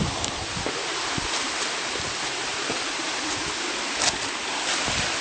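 Steady rush of a waterfall's running water, with a few brief knocks near the start and a sharp click about four seconds in.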